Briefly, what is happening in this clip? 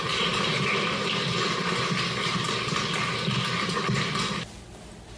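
Crowd noise from a large seated audience in an auditorium, a dense rustle of many small sounds, heard through a television's speaker.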